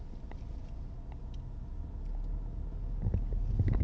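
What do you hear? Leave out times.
Inside a Honda Civic pulling away and driving along a street.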